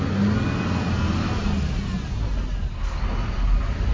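Heavy diesel truck running, a steady low engine rumble with road and wind noise.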